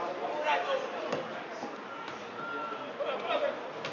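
Footballers' voices calling out across an open pitch, with a sharp thud of a football being kicked a little over a second in.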